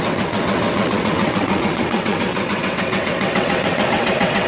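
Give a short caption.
Hydraulic breaker on a Caterpillar excavator's arm hammering a concrete bridge pier: rapid, steady pounding over the excavator's running engine.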